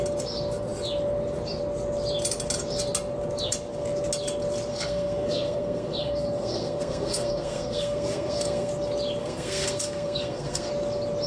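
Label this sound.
bird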